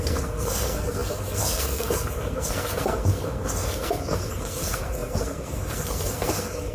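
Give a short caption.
Hands kneading flour-tortilla dough in a stainless-steel bowl: soft, irregular pats, scrapes and small clicks as the dough is pressed and folded, over a faint steady hum.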